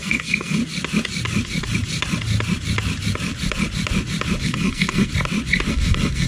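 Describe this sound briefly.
Wooden bow drill being worked to start a fire: the spindle rubbing back and forth against a wooden fireboard in steady, rapid strokes with a faint squeak.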